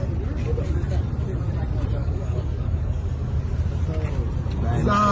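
Steady low rumble under indistinct voices, with a man's voice loud about five seconds in.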